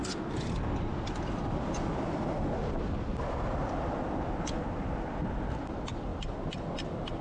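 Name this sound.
knife on rock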